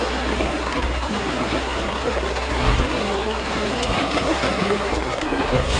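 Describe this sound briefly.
A fast, shallow river current rushing steadily over a stony riffle.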